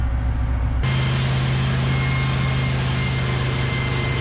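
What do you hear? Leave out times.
Wood-Mizer LT15 Wide portable band sawmill running, its engine humming steadily while the band blade saws through an eastern white pine log.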